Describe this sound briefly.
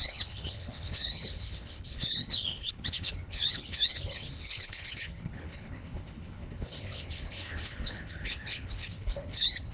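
Sogok ontong (sogon) bird calling in bursts of quick, sharp, rising chirps, with short pauses between the bursts.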